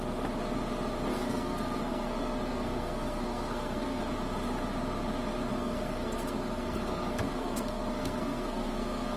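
Steady machine hum, a motor running at a constant pitch, with a single sharp click about seven seconds in.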